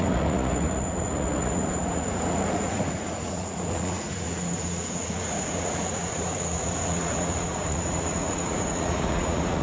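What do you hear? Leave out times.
Freightliner Class 66 diesel locomotive rumbling past.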